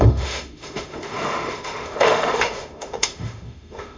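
A few light handling knocks and clicks, the sharpest about two seconds in, as a wooden fence picket is positioned on a cordless miter saw and the saw's head is pulled down to the board. The saw's motor is not running.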